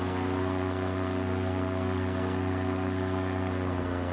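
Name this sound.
airboat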